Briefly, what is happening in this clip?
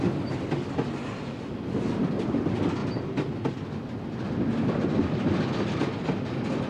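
Double-stack container well cars of a freight train rolling past close by: a steady rumble of steel wheels on rail with repeated clicking and clacking from the wheels crossing rail joints.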